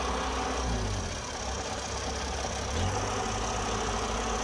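Diesel engines of a Kubota DC60 rice combine harvester stuck in soft earth and the tractor hitched to it, running steadily. The engine note changes about a second in and again about three seconds in.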